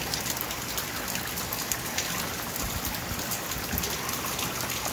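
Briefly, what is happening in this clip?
Steady rain falling, with many close raindrops ticking sharply over the even hiss.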